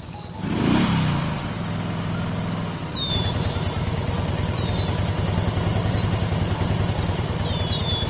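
Tractor engine starting about a second in, its revs dropping and settling into a steady chugging run. Short falling bird chirps sound over it, and a brief hiss comes near the end.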